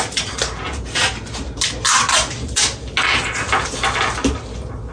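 Plastic wrapper of a Big Mama pickled sausage crinkling and crackling in someone's hands while they struggle to tear it open, with a few sharp crackles about two and three seconds in.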